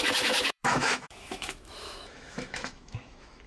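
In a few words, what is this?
hand saw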